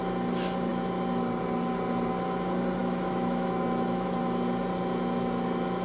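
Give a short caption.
Ankarsrum stand mixer running at a steady speed, its motor humming as the dough hook works a wet bread dough in the turning stainless steel bowl.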